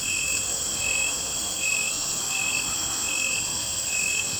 介達國小, 金峰鄉正興村, Taitung County - Evening at school
Evening at school, traffic sound, Frog croak, Insect cry, Dog barking
Zoom H2n MS+XY